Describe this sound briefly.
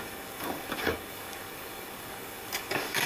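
Plastic-bagged model-kit parts being handled in a cardboard box: a few faint clicks and crinkles of plastic.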